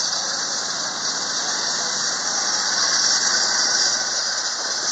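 Armoured half-track driving past, its engine running under a steady high-pitched squeal from the tracks and running gear, a little louder about three to four seconds in as it passes closest.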